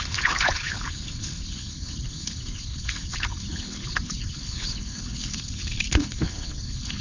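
Grass and weed stems rustling and crackling as a hand drags a bamboo frog-fishing rod and its line out of a grass tangle, with small water sloshes. Insects chirr steadily in the background.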